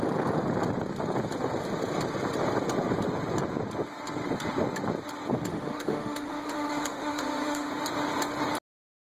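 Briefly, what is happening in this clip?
A 1946 Farmall A's four-cylinder engine running steadily under belt load, driving a 1916 Williams gristmill with 30-inch stones, with a steady hum over the engine.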